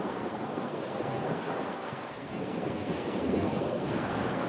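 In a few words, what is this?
ocean waves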